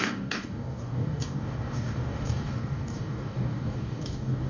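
Tableware clinks at a meal: two sharp clinks of glassware near the start, then a few fainter clicks of dishes, over a steady low hum.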